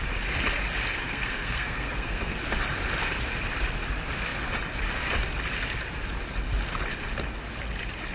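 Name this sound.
river water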